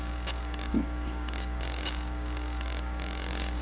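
Steady electrical mains hum with faint static, with a short faint click about a second in.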